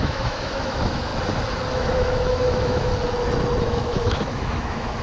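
Wind buffeting the action-camera microphone as a mountain bike rolls fast down asphalt, with a steady hum from its knobby tyres on the road that rises slightly in pitch midway.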